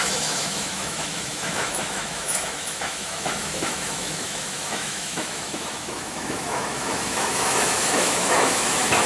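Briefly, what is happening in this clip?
Steam train heard from inside a carriage: a loud, steady rush of running wheels and steam hiss.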